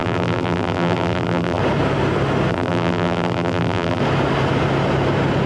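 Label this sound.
aircraft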